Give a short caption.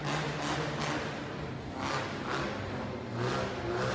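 Mini monster truck engine revving as it drives on a dirt track, rising and falling with repeated throttle surges.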